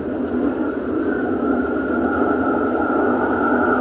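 Tram pulling away from an underground station, heard from inside its rear cab: a steady rumble from the wheels and running gear, with an electric traction-motor whine that slowly rises in pitch as the tram picks up speed. It gets gradually louder.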